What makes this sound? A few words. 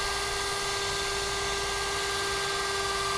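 immersion blender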